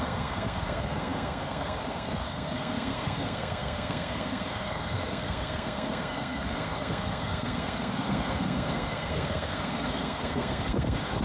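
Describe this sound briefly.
Twin-turbine Eurocopter EC135 medical helicopter running on the ground, with a steady turbine whine over the rotor noise.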